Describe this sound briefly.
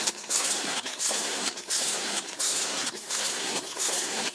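Paper cup bucket forming machine running at production speed.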